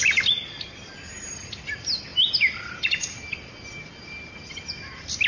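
Songbirds chirping and calling in short, quick, sweeping high notes. The notes come thick in the first half second, then in scattered calls with short gaps between.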